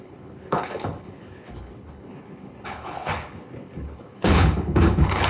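Kitchen handling noises: a few light knocks, then a sudden loud knock and clatter about four and a half seconds in as a cutting board is fetched from under the counter and set down.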